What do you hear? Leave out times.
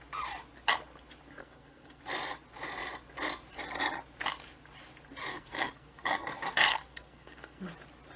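Sucking through a straw from a small drink carton: a run of short slurps, about nine in all.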